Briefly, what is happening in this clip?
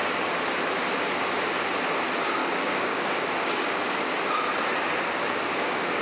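Steady, loud machinery noise from an open-die forging press and its manipulator running while a red-hot ring is handled, with no distinct press strokes.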